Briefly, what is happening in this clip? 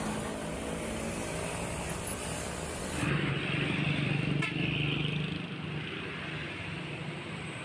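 Heavy diesel truck engine running as a MAN tractor unit hauls a lowboy trailer along the road, with deep rumble and passing traffic.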